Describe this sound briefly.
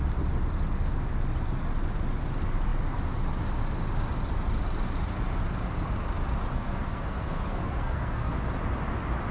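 Road traffic on a multi-lane road: cars and tyres passing, making a steady noise.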